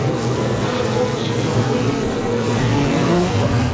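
Honeybees buzzing together in a steady hum.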